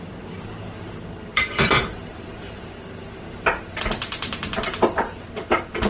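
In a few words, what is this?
gas stove igniter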